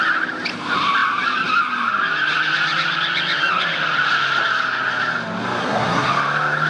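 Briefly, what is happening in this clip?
Lada 2101 rally car's tyres squealing as it slides through tight turns on tarmac, over its four-cylinder engine revving up and down. The squeal holds for long stretches and breaks off briefly between slides.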